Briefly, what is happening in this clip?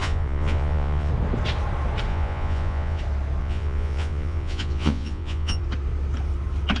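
Diesel truck engine idling steadily.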